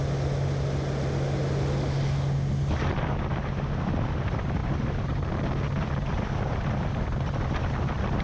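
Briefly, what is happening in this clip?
Outboard motor of a small fiberglass boat running at a steady speed, a constant hum under the noise of wind buffeting the microphone.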